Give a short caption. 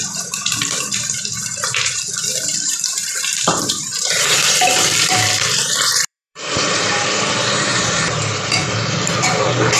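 Onion-tomato masala sizzling in hot oil in an aluminium pressure cooker while a steel spoon stirs and scrapes against the pot.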